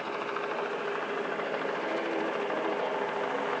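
Helicopter rotor heard at a distance: a steady, fast, rhythmic chopping drone that holds an even level throughout.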